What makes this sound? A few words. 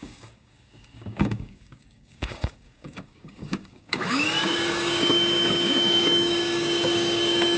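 vacuum cleaner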